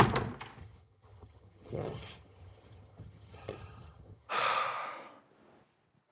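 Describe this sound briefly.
Heavy thumps and bangs against a wooden door.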